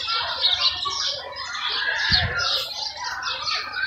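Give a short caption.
Many birds chirping and twittering together without a break.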